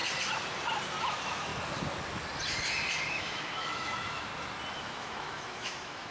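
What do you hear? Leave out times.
Steady city background noise heard from high up.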